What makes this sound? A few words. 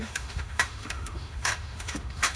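clicks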